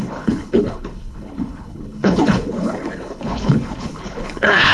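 Small fishing boat at rest on a choppy sea: water slapping and lapping against the hull, with scattered knocks of gear and a louder rush of noise near the end.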